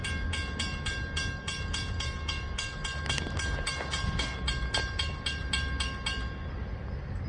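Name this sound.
crossing bell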